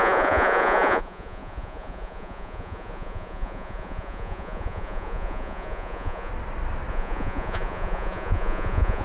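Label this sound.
radio scanner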